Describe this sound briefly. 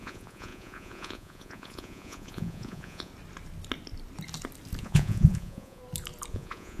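Close-miked chewing and wet mouth sounds of eating soft lasagna, with many short sharp clicks and now and then the scrape and clink of a metal fork cutting through the lasagna on the plate.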